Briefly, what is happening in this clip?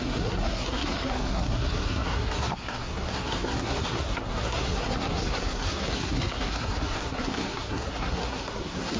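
Wind buffeting the microphone of a mountain bike riding down a dirt trail, over the rumble of the tyres on dirt strewn with leaves and sticks, with occasional sharp knocks from bumps.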